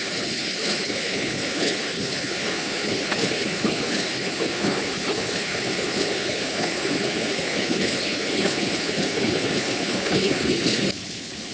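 Steam locomotive hauling a train, heard from a carriage window: a steady hiss of steam over the run of the train, with occasional faint clicks. It drops suddenly to a quieter steady sound near the end.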